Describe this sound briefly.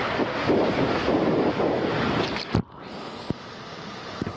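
Water rushing and spraying down an open body water slide as a rider slides through it, close on the camera.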